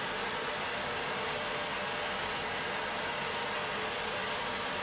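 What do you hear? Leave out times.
Steady, even hiss of an oil-fired steam locomotive standing at a station, with no rhythm of wheels on rail.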